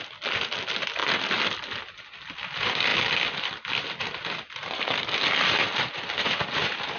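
Clear plastic polybag crinkling and rustling as hands pull a costume mask out of it, in uneven bouts, loudest about three seconds in and tailing off near the end.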